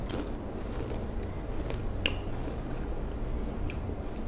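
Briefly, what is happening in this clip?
A person chewing and crunching salted egg yolk flavoured crisps, with many short, sharp crackles scattered throughout.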